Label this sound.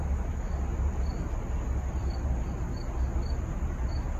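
cricket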